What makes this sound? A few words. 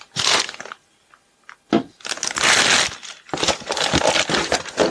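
plastic bag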